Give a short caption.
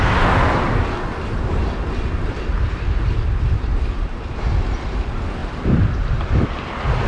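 Steady wind rumble on the microphone of a bicycle-mounted action camera, with cars passing on the road.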